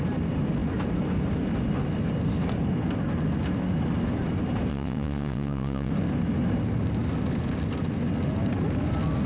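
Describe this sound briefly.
Airbus A320 at takeoff power, heard inside the cabin: a loud, steady rumble of engine and airflow noise as the jet rolls down the runway, lifts off and climbs.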